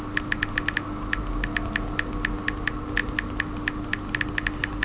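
Typing out a text message: a quick, irregular run of light key clicks, about five a second in short clusters, over a faint steady hum.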